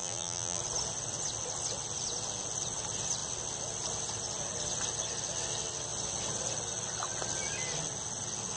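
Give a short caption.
A faint, steady chorus of insects chirring, with a little open-air background noise.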